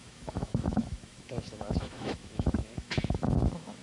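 A man laughing: a quick run of short chuckles that begins about half a second in and grows louder near the end.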